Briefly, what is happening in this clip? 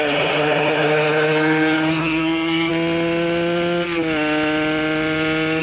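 Kawasaki KR150 two-stroke single-cylinder engine under hard acceleration, recorded onboard.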